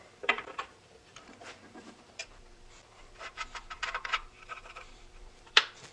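Hands handling small metal engine parts while fitting a wire to a terminal on the engine's side plate: light scraping and ticking, busiest in the middle, with one sharp click about five and a half seconds in.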